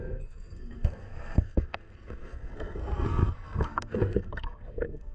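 Underwater sound from a submerged camera: a steady low rumble with gurgling bubbles and a run of sharp clicks and knocks as a diver handles a speared fish on the spear shaft. The clicks come thicker in the second half.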